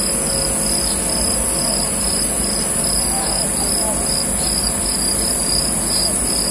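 A split air conditioner's outdoor unit runs with a steady low hum while its compressor pumps the refrigerant down, the small liquid valve already shut and the large suction valve being closed. Over it, insects chirp with a steady high trill and a regular pulse about three times a second.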